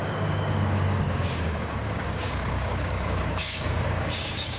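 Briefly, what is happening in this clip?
Scania 111 truck's six-cylinder diesel engine running, its engine speed rising and falling several times.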